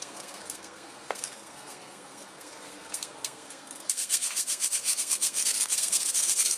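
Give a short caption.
Ground cashew powder being sifted through a steel flour sieve by hand.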